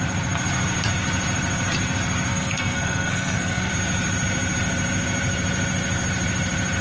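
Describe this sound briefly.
Steady background hum with a faint high whine, broken by a few sharp clicks of metal screwdrivers prying at a plastic washing machine pump housing held in a vise.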